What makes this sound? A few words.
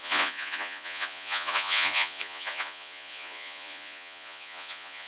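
utility knife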